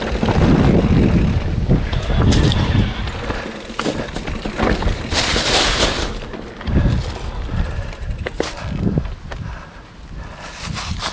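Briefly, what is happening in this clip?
Riding sounds of a Specialized Turbo Levo SL electric mountain bike descending a rough dirt trail: wind rushing over the microphone, tyres rolling over dirt and leaves, and frequent clicks and knocks as the bike rattles over bumps.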